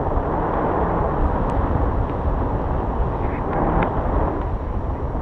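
Wind rushing and buffeting over the camera microphone in paraglider flight, a steady, gusting noise.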